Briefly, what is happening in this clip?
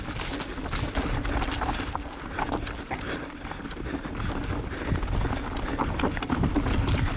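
Nukeproof Giga full-suspension mountain bike riding over rough singletrack: tyres rolling on dirt and rock with a constant clatter of chain and frame knocks over bumps.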